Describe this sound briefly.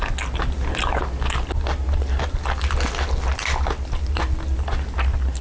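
Close-miked chewing and biting of tandoori chicken, with many short, irregular crunches and wet clicks. A steady low hum runs underneath.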